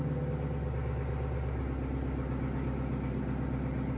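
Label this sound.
car engine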